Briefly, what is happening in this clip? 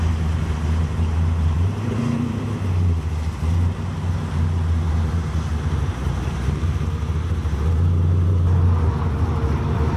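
A 1957 Chevrolet's engine idling with a deep, steady note as the car rolls slowly.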